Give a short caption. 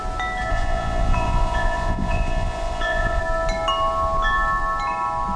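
Wind chimes ringing: many metallic notes struck at irregular moments, each ringing on and overlapping the others, over low gusts of wind rumbling on the microphone.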